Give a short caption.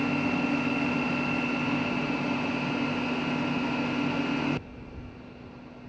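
Boiler-room machinery of a coal-fired boiler running: a loud, steady mechanical hum with a fixed low tone and a high whine.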